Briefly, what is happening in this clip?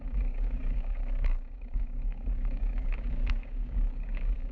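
Steady low wind noise on the microphone of a moving bicycle.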